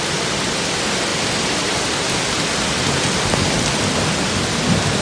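Steady hiss of rain falling during a thunderstorm. In the last second or two a low rumble of thunder begins to build.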